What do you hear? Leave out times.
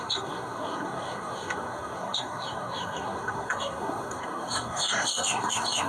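Grackles calling.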